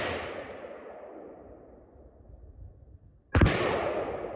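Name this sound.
rifle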